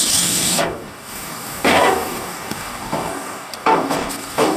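Aerosol penetrating oil hissing onto a seized car door hinge for about a second, cutting off sharply. Then three short creaking knocks from the stiff hinge and door metal, about two seconds apart.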